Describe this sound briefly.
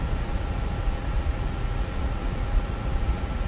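Steady low rumbling background noise with a few faint constant whines over it, unchanging throughout; no speech.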